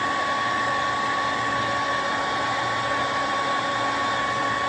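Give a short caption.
Handheld hair dryer switched on: its motor whine rises quickly to a steady pitch over a steady rush of air.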